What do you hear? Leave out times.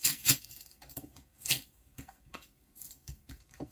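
Glued plastic protective film being peeled off a calculator's LCD glass: a series of short crackling, tearing rasps as the adhesive lets go.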